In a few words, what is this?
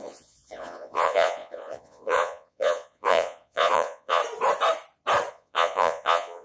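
dog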